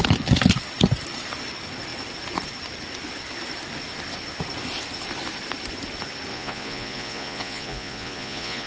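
A quick run of knocks and rattles on a clear plastic box holding freshly caught live river fish, lasting about a second near the start, then only a low steady hiss with a faint high steady whine.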